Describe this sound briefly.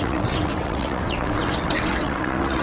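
Small birds calling and chirping in short, scattered notes, from a mixed flock of songbirds feeding on the ground, over a steady background hum.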